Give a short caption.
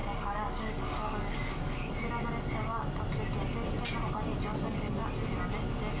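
Running noise of a JR 651-series electric train heard inside the passenger car.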